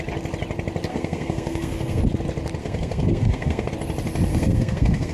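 A small engine running steadily, a constant hum with fast, even ticking. A few low thumps hit the microphone along the way.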